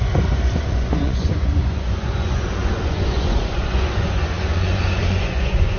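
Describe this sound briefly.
Steady low rumble of a motor vehicle, with a few faint light clicks.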